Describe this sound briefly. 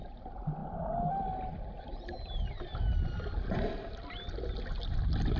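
Underwater sound: a low rumble of moving water with many short rising and falling calls of whales and dolphins, and a few sharp clicks.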